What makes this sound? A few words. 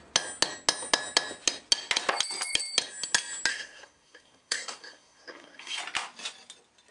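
hammer on anvil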